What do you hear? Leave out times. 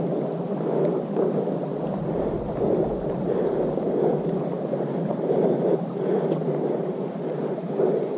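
Muffled footsteps on a dirt trail and the jostling of a camera carried while walking.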